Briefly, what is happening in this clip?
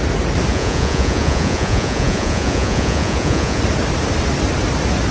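Steady rushing of water pouring over a river weir, an even unbroken noise with no change.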